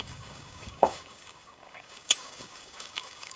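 A chicken clucking twice, about a second apart, then a single sharp click.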